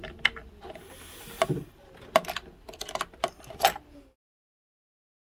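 Scattered clicks and taps of a trim tab and its screw being fitted against an RC catamaran's plastic hull. The sound cuts off to dead silence about four seconds in.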